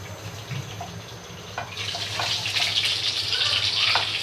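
Marinated chicken pieces frying in oil in a pan on a gas stove: a hissing sizzle that starts about halfway through and grows louder. Before it, only a few light clicks.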